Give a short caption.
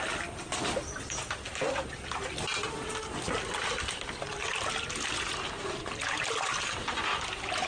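Hands swishing and rubbing roasted moong dal in a steel pot of water to wash it, with irregular splashes and sloshes.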